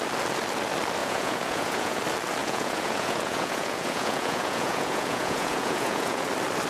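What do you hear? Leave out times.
Heavy rain falling steadily, an even, dense hiss of drops.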